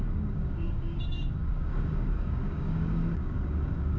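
Steady engine and road noise heard from inside a moving vehicle's cab, low and continuous, with a brief high-pitched squeak a little after a second in.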